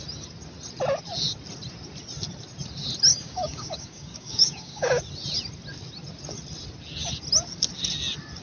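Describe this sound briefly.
Grey francolin chicks giving many rapid, high-pitched peeps, faint and almost continuous, with a few lower calls and clicks here and there.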